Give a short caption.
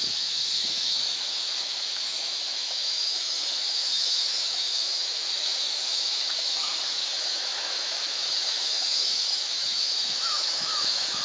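Small waves lapping against the tube of an inflatable packraft.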